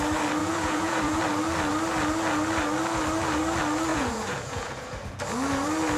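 Countertop blender running, pureeing a vegetable sauce thinned with water. The motor runs steadily, winds down about four seconds in, then is switched on again briefly near the end and spins down.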